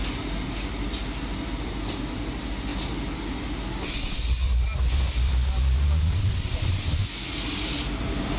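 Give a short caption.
Robotic car-bumper punching and welding machine running: a steady low hum broken by repeated hisses of air.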